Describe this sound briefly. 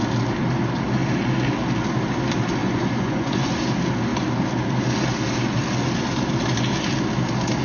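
Boneless chicken thighs frying in oil in a pan: a steady sizzle, with a few light spatula scrapes and taps as the pieces are turned.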